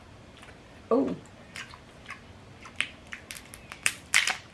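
King crab leg shell cracked and snapped apart by hand: a run of sharp crackling clicks that gets denser over the last two seconds. A short "ooh" comes about a second in.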